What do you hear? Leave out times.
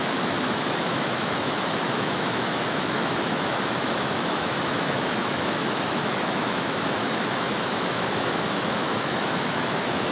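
Large waterfall, a steady, loud rush of falling water and spray.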